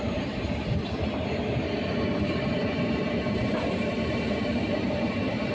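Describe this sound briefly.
Gas stove burner running with a steady rumble under a covered wok of noodles cooking in broth. A constant hum runs through it.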